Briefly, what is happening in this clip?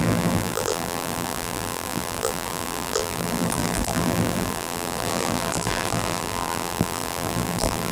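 Computer keyboard keys and mouse buttons clicking while text is pasted and edited. About a dozen short, sharp clicks come at irregular intervals, some in quick pairs, with pauses between.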